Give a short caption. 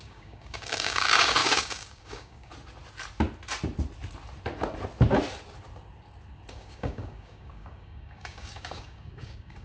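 Scorched fire-resistant document wallet and paper being handled.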